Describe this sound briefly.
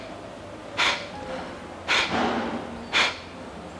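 Kapalbhati breathing.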